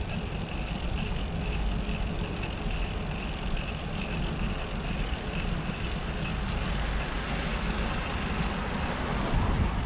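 Steady traffic noise from a busy city road, heard from a moving bicycle, with a heavy low rumble throughout. A short hiss comes just before the end, in keeping with a bus's air brakes.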